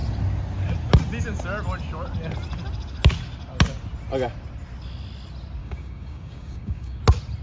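A volleyball being struck by hand: four sharp slaps, the last and loudest near the end being the serve.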